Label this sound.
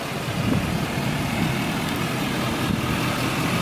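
truck engine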